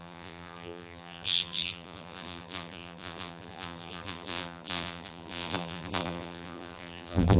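Shirazi pigeons flapping their wings in and around a wire cage as it is being opened, with light rattles and clicks of the cage. A loud, deep thump comes near the end.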